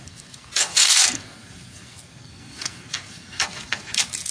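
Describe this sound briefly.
Cooking utensils and dishes clinking and tapping during camp cooking, with many short sharp clicks.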